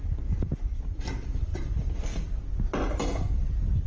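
Kitchen clatter: a few light clinks and knocks of dishes and utensils on the counter, the loudest cluster about three seconds in, over a steady low rumble.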